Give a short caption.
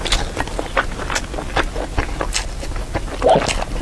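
Close-up eating sounds of a person chewing mouthfuls of braised pork belly with preserved mustard greens (mei cai kou rou) over rice: many short, irregular smacks and clicks.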